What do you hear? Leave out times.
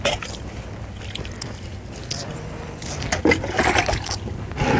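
Hands scraping and working loose soil in a plastic tub.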